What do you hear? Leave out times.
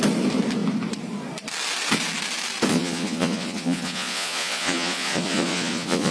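Aerial fireworks bursting overhead in quick succession.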